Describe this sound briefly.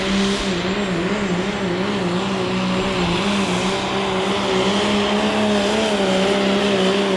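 Cummins turbo-diesel pickup engine at full throttle pulling a weight-transfer sled, with a loud hiss over a steady, slightly wavering engine note.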